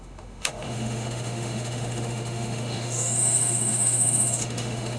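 Benchtop drill press switched on with a click, its motor running with a steady hum. About halfway through, a countersink bit cuts into the primer pocket of a brass rifle casing with a high, rapidly pulsing squeal for about a second and a half, chamfering away the military primer crimp. The press is then switched off with a click.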